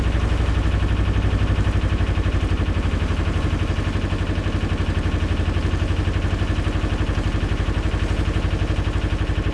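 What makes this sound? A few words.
boat engine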